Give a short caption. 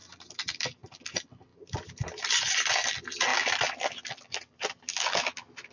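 An Ixalan booster pack's foil wrapper being crinkled and torn open by hand.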